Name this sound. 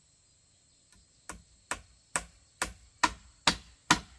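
hammer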